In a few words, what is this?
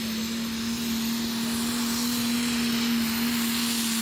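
tractor engine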